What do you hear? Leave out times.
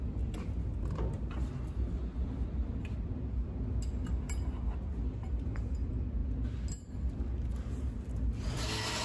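Hand handling of a packing machine's film roll and its metal shaft: scattered light clicks and knocks over a steady low hum.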